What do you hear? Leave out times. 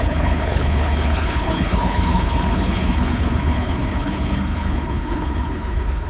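Freightliner Class 66 diesel-electric locomotive, with its EMD two-stroke V12 engine, working hard as it hauls a container freight train past.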